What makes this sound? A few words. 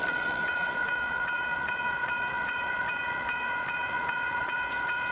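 railroad crossing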